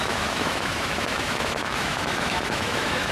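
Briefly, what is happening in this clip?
Steady rain falling, with many individual drops tapping close by.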